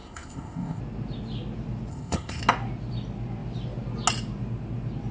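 A metal spoon clinking against glass dishes a few times while spooning and spreading shredded chicken, the sharpest clinks near the middle, over a low steady hum.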